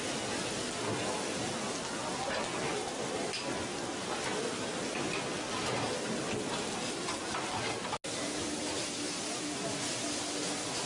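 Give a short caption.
Fried rice and noodles sizzling on a hot iron griddle, with steel spatulas scraping and clacking against the plate as the food is tossed.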